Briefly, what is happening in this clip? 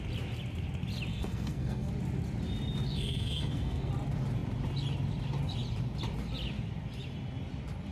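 Outdoor ambience.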